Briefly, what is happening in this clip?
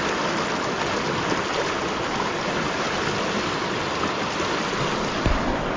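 Fast glacial meltwater river from Exit Glacier rushing over stones, a steady unbroken rush of water.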